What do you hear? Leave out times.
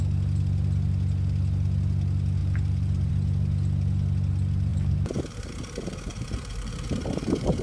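Chevrolet Silverado pickup's 5.7-litre V8 idling with a steady, even drone.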